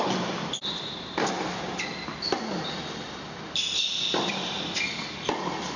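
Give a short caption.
Tennis rally on an indoor hard court.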